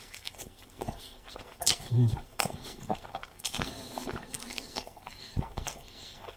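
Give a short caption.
Close-miked chewing and biting of a turkey burger with melted cheese in a soft bun, dipped in ketchup, with many short mouth clicks throughout.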